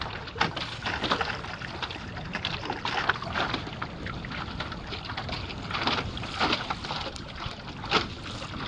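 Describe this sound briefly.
Choppy water slapping and splashing irregularly against the hull of a small sailboat under way, with wind rumbling on the microphone.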